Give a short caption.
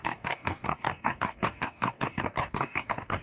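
Horse's hooves striking a paved road in a rapid, even clatter as the horse moves along at a quick gait.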